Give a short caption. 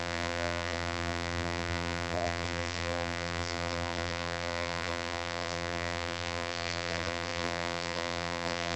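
Low, steady electrical hum of room equipment, with faint indistinct voices and a few small clicks in the background.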